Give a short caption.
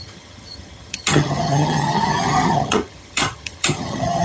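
Electric lift-table motor running in short bursts.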